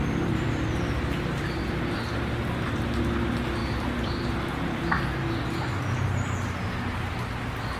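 Steady rain falling into a puddle, drops pattering on the water surface over a low rumble. A few faint high bird chirps, and one sharp drip or click about five seconds in.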